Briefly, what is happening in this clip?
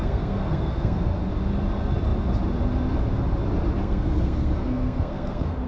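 Low-floor Flexity Freedom light-rail tram running along the track, heard from its cab: a steady low rumble with a motor hum.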